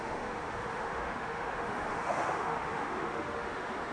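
Steady background hum and hiss with a faint constant tone, swelling slightly about halfway through.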